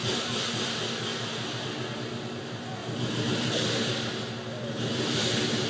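Lion dance percussion of drum, cymbals and gong played continuously and loudly. The cymbals' ringing swells about three and a half seconds in and again near the end.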